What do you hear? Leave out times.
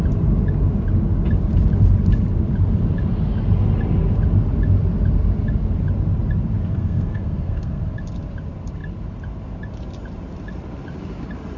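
A car driving, with a steady low rumble of engine and road noise.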